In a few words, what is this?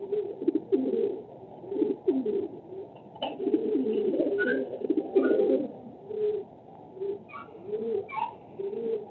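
pigeon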